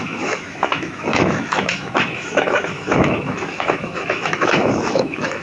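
A sheet of paper being folded and pressed flat by hand: faint, irregular crinkles, rustles and small taps.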